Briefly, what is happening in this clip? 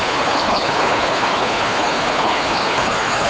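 Steady background hiss of outdoor ambience.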